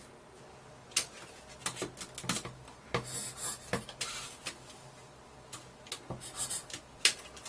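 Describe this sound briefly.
Handling of a tape measure fitted with a metal pencil holder: sharp clicks and knocks of the case and holder on the board, with scratchy strokes of a pencil drawing across the board.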